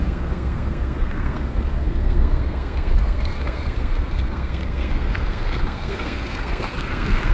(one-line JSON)
{"title": "萊萊地質區, Gongliao District - Sound of the waves", "date": "2014-07-29 18:03:00", "description": "on the coast, Sound of the waves, Traffic Sound, Hot weather", "latitude": "25.00", "longitude": "121.99", "altitude": "3", "timezone": "Asia/Taipei"}